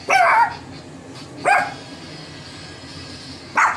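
Shih Tzu barking three times: a longer bark near the start, then two short barks about two seconds apart.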